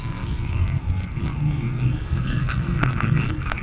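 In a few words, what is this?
click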